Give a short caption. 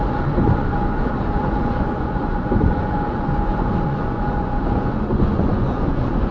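Steady road rumble of a car driving at highway speed.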